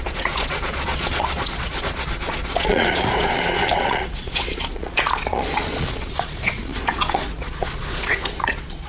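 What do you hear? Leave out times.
Coloured pencil scratching over paper in repeated strokes, mixed with wet licking and smacking of a tongue on a glass plate.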